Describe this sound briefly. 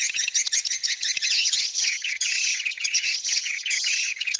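Recorded swiftlet calls: a dense, unbroken chorus of rapid, high chirping and twittering from many birds. It is a lure call ('suara panggil') of the kind played to draw swiftlets into a nesting house.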